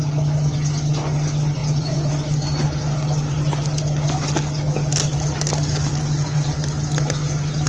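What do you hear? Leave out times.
Fire hose spraying water onto a burning minivan, a steady rushing hiss over a steady low hum, with a few sharp pops scattered through it.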